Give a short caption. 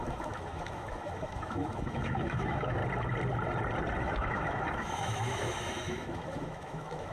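Scuba regulator breathing underwater: a short hiss with each inhale.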